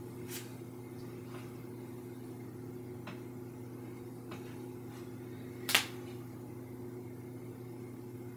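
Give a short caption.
A steady low electrical hum.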